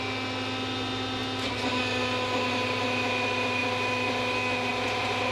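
A 1989 YCM Supermax TC-2 CNC lathe stands powered up with its hydraulic unit running, giving a steady hum with a whine over it. About two seconds in there is a faint click and the whine shifts a little as the hydraulic tailstock quill moves.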